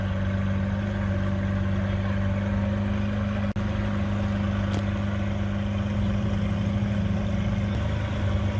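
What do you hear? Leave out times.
Lamborghini Aventador's V12 engine idling steadily with a deep, even drone, without clear revving.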